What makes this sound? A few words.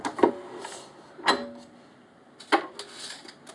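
paper cutter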